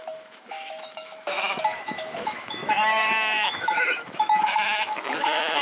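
Mixed flock of sheep and goats bleating as it moves, with a long wavering bleat about two and a half seconds in and another near the end, and shorter calls between.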